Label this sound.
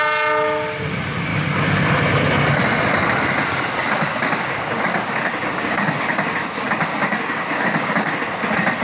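train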